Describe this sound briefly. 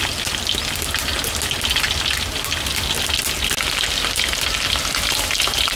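Breadcrumb-coated frog pieces deep-frying in hot oil in a wok: a steady sizzle peppered with many small crackling pops.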